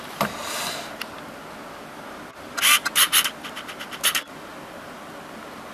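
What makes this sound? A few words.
scraping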